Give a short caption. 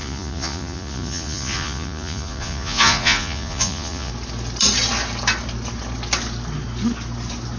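A utensil stirring pasta and fish in a stainless steel sauté pan.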